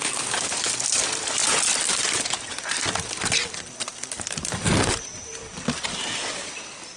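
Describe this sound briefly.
Irregular rustling and crackling noise.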